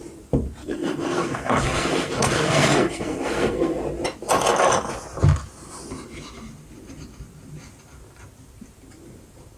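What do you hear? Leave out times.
Laser-cut plywood frames of a model ship hull rubbing and scraping as hands work them into place, in two spells of scratchy rubbing.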